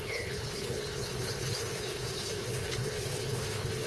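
Honeybees buzzing steadily around an opened hive, with a few quick high chirps in the first two seconds.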